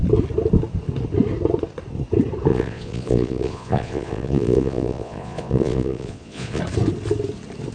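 Several lions growling and snarling: a continuous run of short, rough, low growls, with the loudest snarl right at the start.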